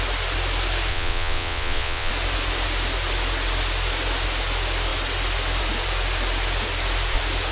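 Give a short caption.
Loud, steady hiss like static, unchanging throughout, with no other sound standing out above it.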